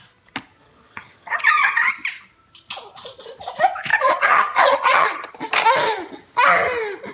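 A baby laughing in fits of quick, choppy giggles, with a long run of belly laughs in the middle.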